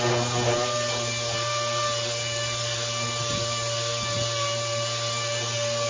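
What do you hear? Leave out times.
Pneumatic dual-action (DA) sander running steadily against a sheet-metal panel, sanding it to prep it for paint.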